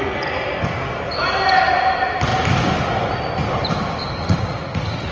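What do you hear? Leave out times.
Indoor volleyball rally in a reverberant gym: sharp slaps of the ball being struck, with players calling and shouting on and off.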